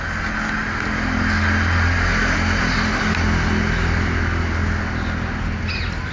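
A low engine hum that swells toward the middle and eases off again, with a single sharp click a little past halfway.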